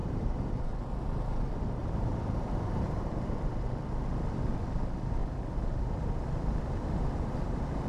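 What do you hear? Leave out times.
Single-cylinder motorcycle engine running steadily under way, with a rush of wind and road noise.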